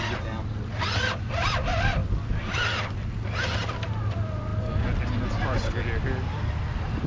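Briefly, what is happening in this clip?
Indistinct talk from people nearby, in several short stretches, over a steady low rumble.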